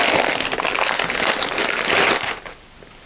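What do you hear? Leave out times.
Plastic bag crinkling as sanding spindles are unwrapped. After a short pause come a few sharp knocks and clinks as a spindle is set into a storage hole in the side of the bobbin sander.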